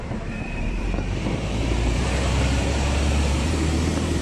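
Aerial fireworks shells bursting at a distance: a rolling low rumble of overlapping booms that swells about a second in, with a couple of sharper bangs near the start.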